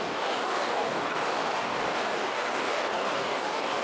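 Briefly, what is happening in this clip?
River water pouring steadily over a low rock ledge into a churning pool: the continuous rush and splash of a small waterfall.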